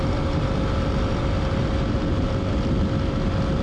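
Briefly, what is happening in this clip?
Honda XR250 Tornado's single-cylinder engine running at a steady cruising speed, with heavy wind and road noise.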